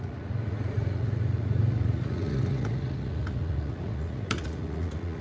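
Handling noise from a laptop motherboard and screwdriver being worked on bubble wrap: a few light clicks, the sharpest about four and a half seconds in. Under them runs a low hum that grows louder about half a second in.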